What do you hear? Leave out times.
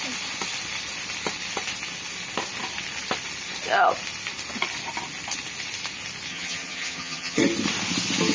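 Chicken pieces and potatoes sizzling in hot oil in a wok, stirred with a spatula that scrapes and clinks against the pan.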